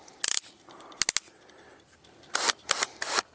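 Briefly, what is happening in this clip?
Cordless drill running against a galvanized steel EMT conduit pole in two long runs.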